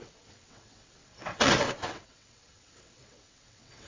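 One loud knock with a brief rattle after it, about one and a half seconds in, against faint room sound.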